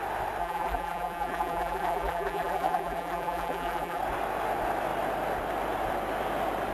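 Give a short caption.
Football stadium crowd cheering a goal: a steady mass of voices with no single words picked out.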